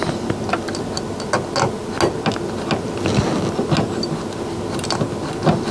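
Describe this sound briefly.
Irregular small clicks and taps as an STK hybrid amplifier module, on its aluminium heatsink, is pressed and wiggled to seat its pins in the circuit board's holes.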